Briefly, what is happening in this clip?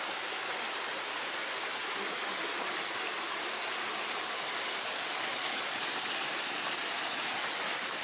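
Steady rush of a waterfall splashing down onto rock and into a pool.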